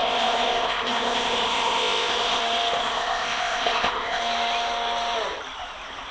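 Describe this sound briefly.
Small electric motor of an RC jet boat's water-jet drive whining steadily at one pitch, over the rush of a shallow brook.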